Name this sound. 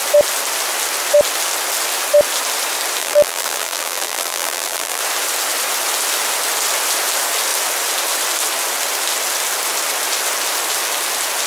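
rain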